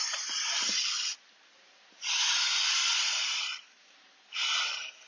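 A person blowing hard by mouth into the air valve of an inflatable water-filled fitness bag, inflating it with about three long exhaled breaths separated by short pauses.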